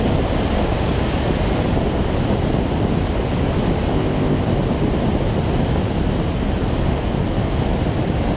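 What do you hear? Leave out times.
Steady rushing wind noise on a wing-mounted camera as an engineless Schweizer 2-33 glider flies low on landing.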